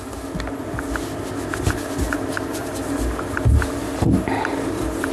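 A hand stroking a long-haired Maine Coon cat's fur, soft rustling and rubbing, with two dull bumps about three and a half and four seconds in.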